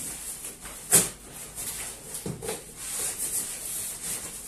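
Large cardboard box being opened by hand, its flaps pulled back and rustling, with one sharp knock about a second in and a few lighter knocks later.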